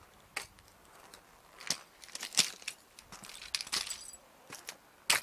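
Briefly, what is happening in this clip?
Hiking boots stomping on toy model cars on a concrete floor: irregular sharp cracks and snaps of the cars breaking, with scraping and crackling as the soles grind the pieces into the concrete.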